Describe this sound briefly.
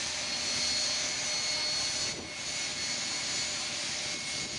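Twin Otter's Pratt & Whitney Canada PT6A turboprop engines during start-up: a steady turbine whine.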